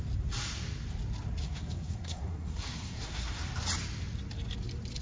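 Hands tying an orchid onto a tree-fern trunk with string: scattered rustling and scratching as the string, roots and fibrous fern are handled, over a steady low rumble.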